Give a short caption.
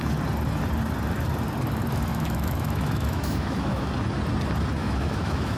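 City street traffic noise: a steady low rumble of passing road vehicles.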